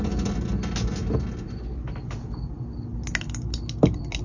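Light clicks and clinks of cookware being handled: a small metal camp-stove pot and a glass jar of sauce set down and picked up. A low rumble at first, then a quick cluster of clicks in the last second and a half, one sharper than the rest.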